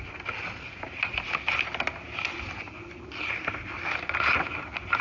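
Paper pages and card inserts of a handmade junk journal being turned and handled: rustling with scattered sharp ticks and taps about a second in, and a longer rustle in the second half as a page is flipped over.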